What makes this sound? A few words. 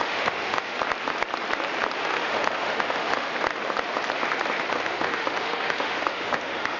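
applause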